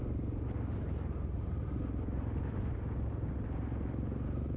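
Off-road motorcycle engine running steadily under way on a dirt road. It is heard through the built-in microphone of a GoPro Hero 6 on the helmet's chin mount, which gives poor-quality sound.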